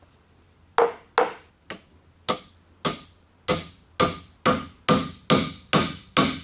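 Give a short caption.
Hammer driving an oak dowel peg into a drawbore mortise and tenon joint: a few spaced blows.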